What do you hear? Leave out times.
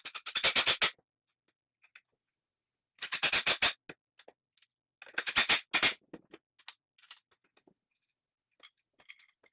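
Power drill driving pocket screws into a wooden stool frame in three short bursts, with small clicks and knocks from handling the parts in between.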